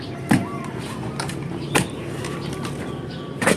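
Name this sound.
shovel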